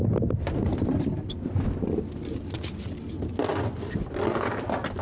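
Scraping and knocking handling noise against the camera, over a steady low rumble of boat motor and wind on the microphone.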